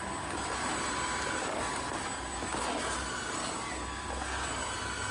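Cordless wet floor vacuum running steadily over a wooden floor: a steady whirring hiss with a faint whine, and a few light knocks around the middle.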